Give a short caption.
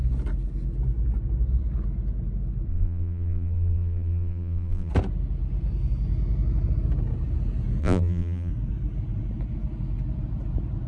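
A 2011 Ford Mustang GT's 5.0-litre V8 idling with a steady low exhaust rumble, heard close to the rear of the car.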